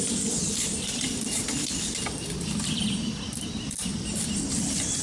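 Knife shaving and splitting thin bamboo strips by hand: scattered small clicks and scrapes, with one sharper click about three and a half seconds in.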